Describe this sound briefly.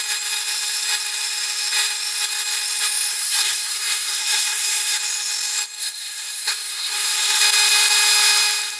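Delta band saw running and cutting a circle out of a scrap MDF board, a steady machine sound.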